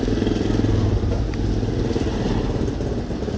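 Motorcycle engine running in street traffic, loudest between about a half and one and a half seconds in.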